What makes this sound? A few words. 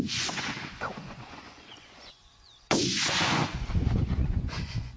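rifle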